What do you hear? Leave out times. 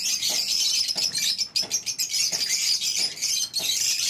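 A flock of caged lovebirds, Fischer's and peach-faced, chattering together: a dense, shrill stream of overlapping chirps with only a few brief lulls.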